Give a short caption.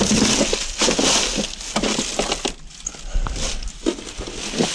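Irregular crunching and crinkling.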